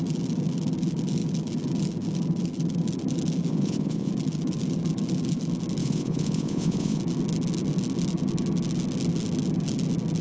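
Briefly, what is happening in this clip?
Steady roar of an Airbus A320's engines and rushing air, heard inside the passenger cabin during the climb after takeoff.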